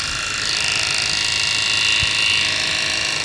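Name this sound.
hair clippers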